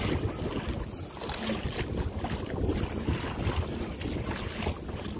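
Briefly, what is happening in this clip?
Wind buffeting the microphone over water sloshing against a kayak under way, an uneven rushing noise with no engine tone.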